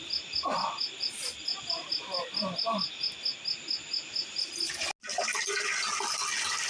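A cricket chirps steadily, about five pulses a second. About five seconds in, boiled pasta and its hot water pour and splash from a steel pot through a metal colander into the pot beneath.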